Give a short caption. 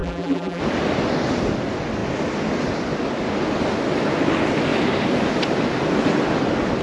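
Ocean surf washing against coastal rocks, with wind buffeting the microphone; the wash swells and eases in slow surges.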